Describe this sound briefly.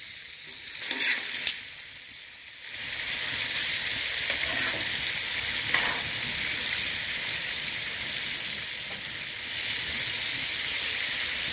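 Food frying in hot oil in a pan, sizzling steadily, with scattered clicks and knocks of a utensil against the pan.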